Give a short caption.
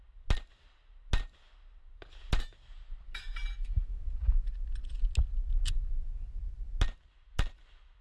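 A Glock 43 9 mm subcompact pistol being fired in a timed stage.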